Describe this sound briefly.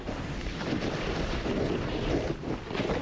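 Snowboard base and edges scraping and sliding through chopped-up, tracked snow, mixed with wind rushing over the microphone.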